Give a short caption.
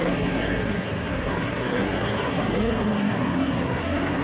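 Still RX70-30 Hybrid forklift's diesel engine running at a steady speed with an even tone.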